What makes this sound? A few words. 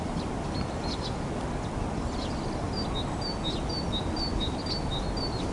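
bird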